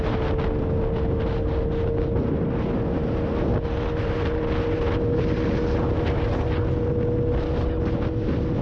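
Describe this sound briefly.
Sport motorcycle engine running at highway cruising speed, its note holding steady and creeping slightly higher, under heavy wind rush on the rider's microphone.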